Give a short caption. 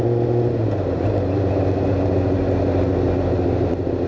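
Kawasaki ZZR600 motorcycle's inline-four engine running under way, heard from the rider's helmet with wind rush.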